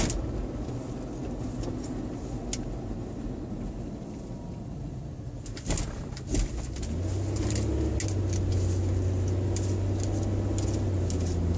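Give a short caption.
Car engine and road rumble heard from inside the cabin while driving, a steady low hum that swells in stretches. It is broken by three sharp knocks spread through it.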